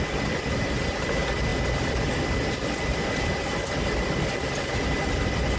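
Steady hiss and low rumble of air conditioning ventilation, with a faint steady high whine running through it.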